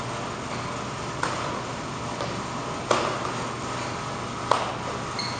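Three short, sharp impacts from a martial artist's body strikes during a kung fu drill, about a second and a half apart, over a steady low hum of room noise.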